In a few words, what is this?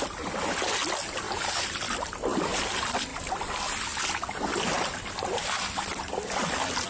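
wading footsteps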